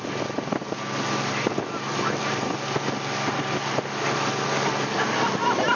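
Motorboat engine running steadily at speed while pulling a towed tube, with wind buffeting the microphone and water rushing past the hull.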